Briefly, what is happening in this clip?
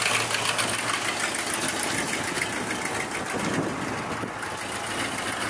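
1977 Dodge W200 military truck's V8 engine idling steadily.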